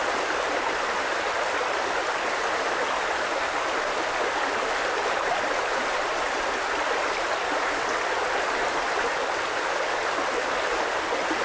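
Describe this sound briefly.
Creek flowing: a steady, even rush of water with no single splashes or other sounds standing out.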